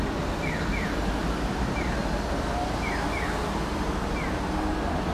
pedestrian crossing, near river, Gion, Kyoto - crossings sonority
6 November 2014, ~10:00